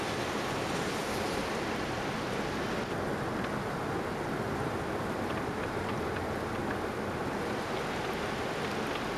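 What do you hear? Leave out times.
Typhoon-swollen river in flood, its muddy water rushing steadily past the bank.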